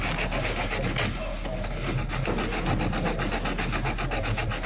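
Rapid, even scraping strokes of a hand tool rubbed back and forth over a starter cable terminal, cleaning dirt off the connection.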